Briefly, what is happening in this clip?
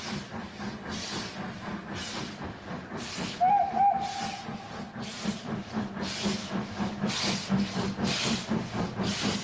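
Steam locomotive of the Midland 4F and Ivatt Class 2MT pairing approaching under power.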